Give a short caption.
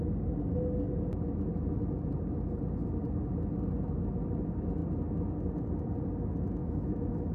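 Cabin noise of a jet airliner in cruise, heard from a window seat: a steady, unchanging rush of engine and airflow noise with a low hum beneath it.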